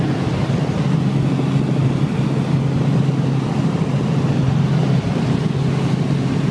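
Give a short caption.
A helicopter in steady cruise flight, heard from inside its own cabin: a constant low engine-and-rotor hum over a steady rushing noise.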